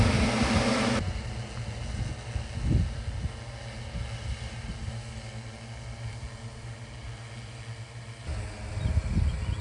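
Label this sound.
drone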